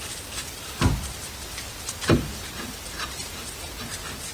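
Two dull knocks about a second apart from gloved hands working at a brake rotor and hub, over near silence.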